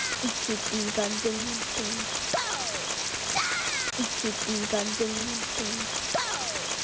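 A short background recording looped about every four seconds: a steady hiss like rain, with the same faint voice-like tones and falling chirps coming round each time.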